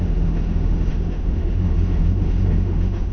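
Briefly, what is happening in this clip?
Auto-rickshaw's small engine running while the three-wheeler drives along, heard from inside the open passenger cabin as a steady low rumble.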